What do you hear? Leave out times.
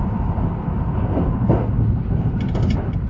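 Haruka airport express train running at speed, heard inside the passenger car: a steady low rumble from the running gear on the track, with faint clicks throughout.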